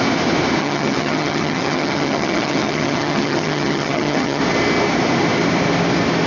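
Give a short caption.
Bombardier M-7 electric train standing at the platform: a steady whir of its air-conditioning and auxiliary equipment, with a low hum that comes and goes.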